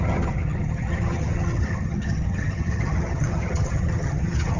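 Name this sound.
truck engine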